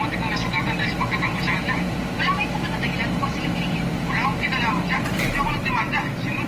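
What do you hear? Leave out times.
Dialogue from an old film over a steady background hiss.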